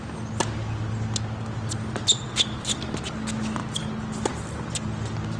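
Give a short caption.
Tennis point in play.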